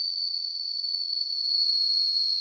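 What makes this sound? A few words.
steam whistle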